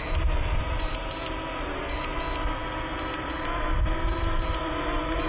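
DJI Mini 2 drone's propellers whining steadily overhead as it slowly descends on return-to-home, with a slight rise in pitch and level later on as it comes nearer. Over it, a short high beep recurs in pairs about once a second: the remote controller's return-to-home alert.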